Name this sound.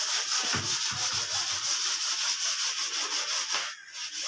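sandpaper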